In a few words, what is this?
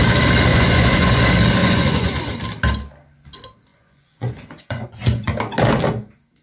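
sewing machine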